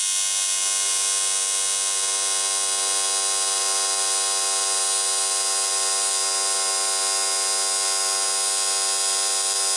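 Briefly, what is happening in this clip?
AC TIG welding arc on aluminum from an HTP Invertig 221 at about 218 amps: a steady, high-pitched electric buzz.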